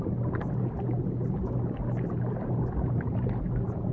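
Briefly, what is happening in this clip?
Ambient soundscape: a steady low drone under a dense rushing noise, with faint scattered high ticks. This is the continuous background bed of a subliminal affirmation track.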